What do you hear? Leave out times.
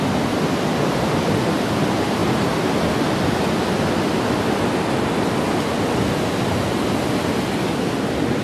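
Mountain stream rushing over rocks: a steady, unbroken sound of running water.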